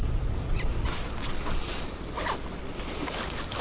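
Footsteps crunching and scuffing on dry desert ground and brush, with clothing rustling, as scattered short scratchy sounds over a low rumble.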